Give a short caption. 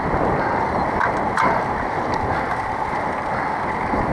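Road bike tyres rolling over a packed dirt road, a steady rolling noise mixed with wind, with a few sharp clicks and knocks from the bike.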